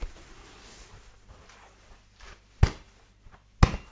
Basket Ball
basket, sport, basketball, ball